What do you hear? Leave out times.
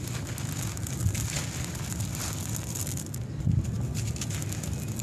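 Soft, dry sand-cement chunk breaking and crumbling in bare hands: fine, gritty crackling of crumbs and grit with scattered small clicks.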